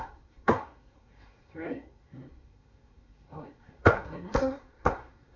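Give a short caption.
A hand slapping a basketball that spins on a fingertip, keeping it spinning.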